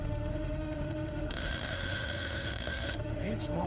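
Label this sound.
outboard motor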